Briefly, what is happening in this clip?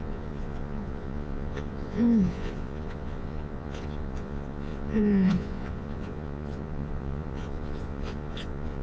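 Steady idling hum inside a parked car, under scattered wet clicks and smacks of someone chewing a sub sandwich.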